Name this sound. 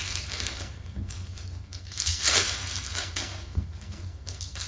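card pack wrapper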